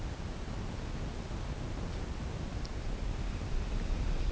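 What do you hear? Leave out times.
Steady hiss of an open microphone's noise floor, like static.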